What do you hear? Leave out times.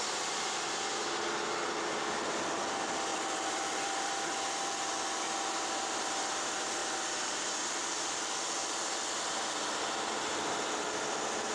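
Steady noise of a moving passenger boat: water rushing along the hull over the boat's engine running, with a few faint steady tones.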